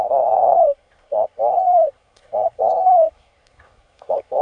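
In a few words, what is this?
dove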